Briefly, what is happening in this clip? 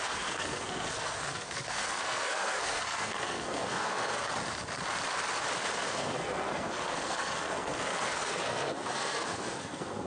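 Skis hissing and scraping over snow through a run of turns.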